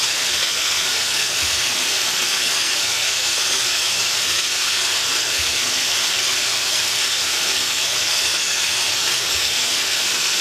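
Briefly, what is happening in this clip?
Shower running.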